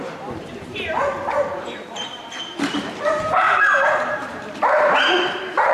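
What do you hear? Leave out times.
Dogs barking and yipping over and over in long bouts.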